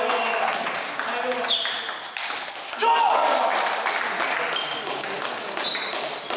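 Table tennis rally: the celluloid ball clicks sharply off rubber bats and the table in quick succession, with short high squeaks of players' shoes on the court floor. A voice calls out about two and a half seconds in.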